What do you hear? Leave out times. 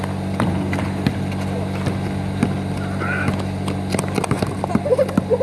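Basketball bouncing and players' feet on a concrete court: scattered sharp knocks.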